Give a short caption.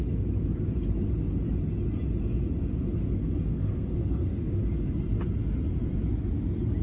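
Steady low rumble inside the cabin of a Boeing 737-800: its CFM56-7B engines and the airflow over the fuselage.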